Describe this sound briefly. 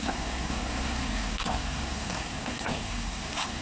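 Pages of a thick paperback comic omnibus being flipped by hand: faint scattered flicks and clicks of paper.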